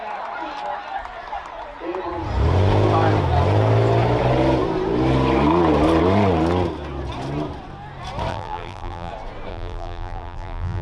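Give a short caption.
Tough-truck engine revving hard in three long bursts, its pitch climbing and dropping.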